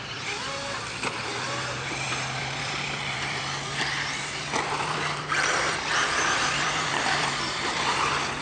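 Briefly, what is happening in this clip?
Electric 1/8-scale RC buggies racing on a dirt track, their brushless motors whining and rising and falling in pitch as they accelerate and brake. A few sharp clacks come through, and a steady low hum runs underneath.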